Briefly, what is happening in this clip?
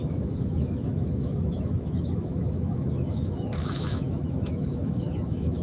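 Lakeside outdoor ambience.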